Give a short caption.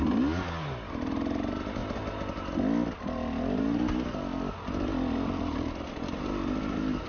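KTM enduro dirt bike engine revving up and down in short throttle bursts, again and again, as it is ridden slowly over rocks.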